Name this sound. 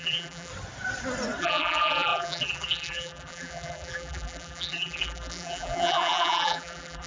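animal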